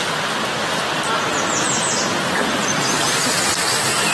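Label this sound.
songbird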